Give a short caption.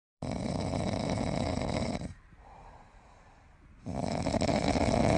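A sleeping pet snoring loudly.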